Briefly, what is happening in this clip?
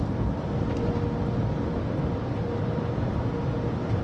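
AVW tunnel car wash heard from inside the car's cabin: cloth wash material and spraying water working over the body and glass, over a steady machinery hum.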